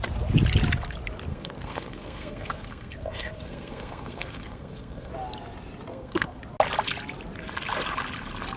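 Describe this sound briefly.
Hands plunging and groping through shallow muddy water and mud while hand-fishing for catfish: sloshing and splashing with sharp little splatters and squelches.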